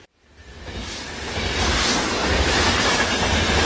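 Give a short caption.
Passenger train heard from inside the car.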